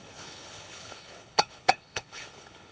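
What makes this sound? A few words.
knife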